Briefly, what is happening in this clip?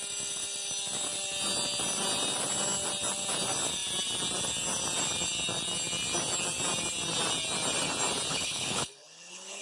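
Homemade saw driven by a hair-dryer motor, fitted with a cutting disc that is not meant for wood. The motor whines at speed.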